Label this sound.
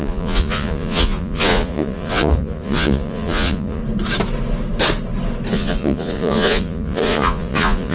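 scraping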